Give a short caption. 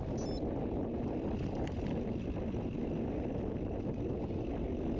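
Wind buffeting an action camera's microphone on a mountain bike ride, over the steady rumble of knobby tyres rolling on a dirt and leaf-covered trail, with frequent short clicks and knocks from the bike over roots and bumps.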